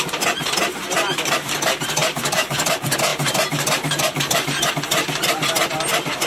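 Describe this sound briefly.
Old stationary diesel engine running steadily with an even, rapid knock, driving a flat belt to a pulley.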